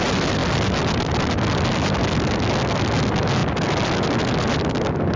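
Loud, steady wind rush buffeting the microphone of a motor scooter ridden at highway speed, mixed with the drone of its engine.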